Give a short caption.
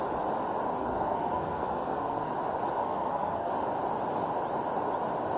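Steady loud rushing of a fast river flowing past the bank, an even, unbroken noise.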